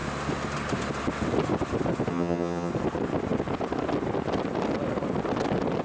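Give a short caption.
Moving car heard from inside, through an open side window: wind rushing in and buffeting the microphone over engine and tyre noise.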